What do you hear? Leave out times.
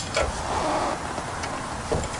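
Hand ratchet wrench clicking as a suspension nut is run down.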